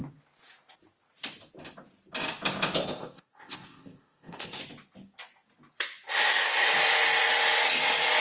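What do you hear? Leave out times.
A few knocks and clicks of handling.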